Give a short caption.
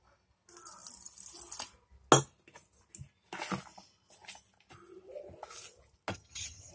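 Steel spoon stirring thin dosa batter in a plastic bowl: intermittent wet slopping and scraping.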